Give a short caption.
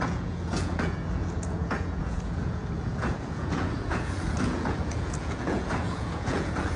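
Railroad cars rolling past close by: an irregular run of wheel clacks over rail joints above a steady low rumble.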